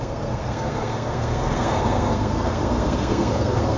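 Caterpillar C15 Acert diesel of a 2011 Peterbilt 389 running as the truck rolls forward, a steady low rumble that grows gradually louder.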